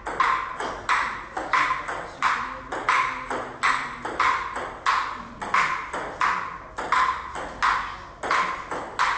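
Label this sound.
table tennis ball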